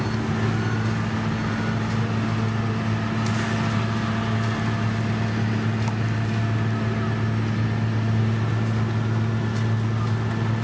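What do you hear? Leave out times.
Heavy diesel engines of a road paver and the dump truck feeding it gravel, running steadily with a deep hum.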